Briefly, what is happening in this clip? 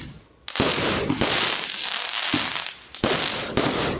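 A 268-shot Lucky Party fireworks cake firing.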